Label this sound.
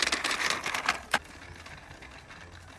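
rustling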